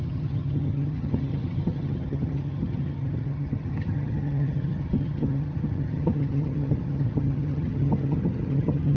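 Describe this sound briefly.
Stainless steel pot being spun by hand on a wooden stool top: a low, uneven rumble with scattered light clicks as the metal base turns on the wood.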